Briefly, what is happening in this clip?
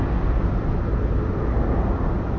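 Boeing 737-800 airliner on approach with its landing gear down, its CFM56 turbofan engines growing steadily louder as it closes in low overhead.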